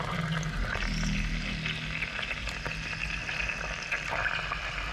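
Chicken pieces searing in hot oil in a pot, a steady sizzle, with a few light knocks as the pieces are laid in and moved by hand.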